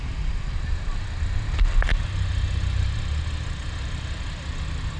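Low steady rumble of a car engine idling, with two sharp knocks close together about two seconds in and a fainter click near the end.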